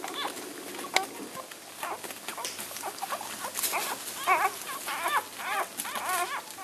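Newborn whippet puppies, two days old, squeaking and whimpering as they nurse: short high calls that waver up and down, coming thick and fast from about four seconds in, with scattered soft clicks and one sharp click about a second in.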